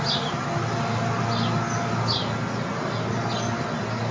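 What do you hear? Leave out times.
A bouncy castle's electric blower runs steadily, inflating the castle.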